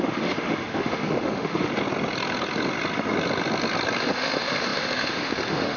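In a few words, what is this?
tractor engine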